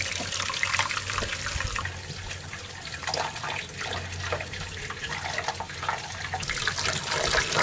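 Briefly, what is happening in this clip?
Water running from an outdoor tap into a metal basin, splashing onto a sturgeon as it is washed and cleaned by hand.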